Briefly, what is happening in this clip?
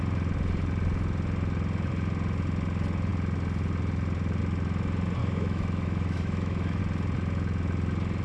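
An engine running steadily at a constant speed, an even low hum.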